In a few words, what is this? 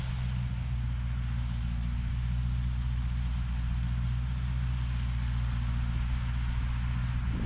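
tractor engine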